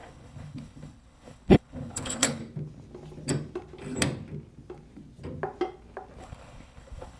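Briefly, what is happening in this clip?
Spanner work on the front fork leg of a 1972 Triumph Bonneville as the front wheel's axle fittings are undone.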